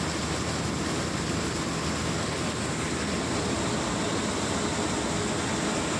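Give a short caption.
Combine harvester running steadily while its unloading auger empties the grain tank into a trailer: a continuous, even machine drone.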